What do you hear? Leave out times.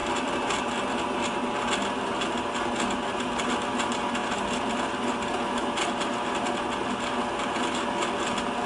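Mini lathe running with its spindle motor and gear train whirring steadily, with faint irregular ticks, as a high-speed steel shearing tool takes a light 0.1 mm facing cut across hardened steel. The cut is quiet, without chatter or squeal.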